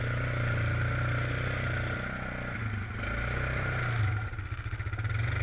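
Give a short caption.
Yamaha sport ATV's engine running under way, revving up and easing off as it is ridden.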